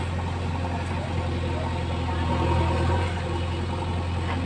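JCB 3DX backhoe loader's diesel engine running steadily while the backhoe digs, swelling briefly a little past halfway through.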